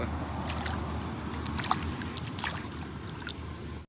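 Lake water sloshing and splashing around a person wading waist-deep, with short scattered splashes over a steady low rumble. The sound cuts off abruptly near the end.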